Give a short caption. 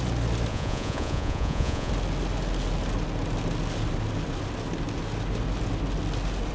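A car driving on a wet highway in the rain, heard from inside the cabin.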